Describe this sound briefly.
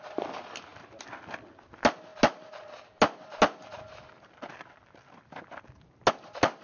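Handgun shots fired at speed on an IPSC stage, often in quick pairs, in strings of several shots with short pauses between them, about two dozen shots in all.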